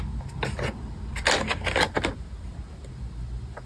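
Small cardboard box of bamboo drinking straws being handled and turned over in the hands: a few light clicks and taps, the loudest about one and a half seconds in, with a cluster just after.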